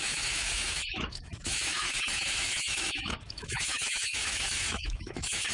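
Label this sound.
hiss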